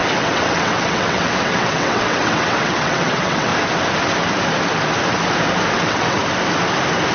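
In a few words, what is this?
rain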